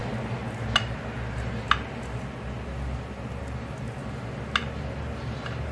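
Knife cutting set milk barfi in a glass baking dish, the blade giving three light clicks against the glass, over a steady low hum.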